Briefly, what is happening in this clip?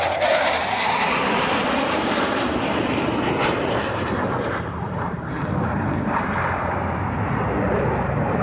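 Military jet flying past low over the airfield.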